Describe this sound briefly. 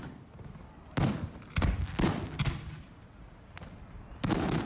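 Fireworks display.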